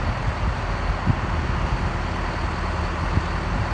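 Detroit Diesel 8V71 two-stroke V8 diesel of a GMC RTS bus idling steadily.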